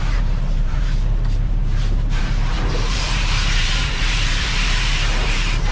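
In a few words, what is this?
pressure washer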